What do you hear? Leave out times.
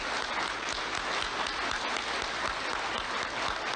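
A congregation giving a standing ovation: sustained applause of many hands.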